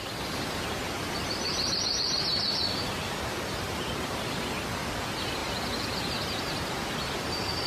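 Steady outdoor ambient hiss with small birds chirping in quick twittering runs, loudest about one and a half seconds in and again more faintly twice later.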